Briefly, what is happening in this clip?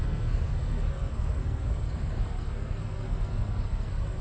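Steady low rumble of background noise with a fainter hiss above it.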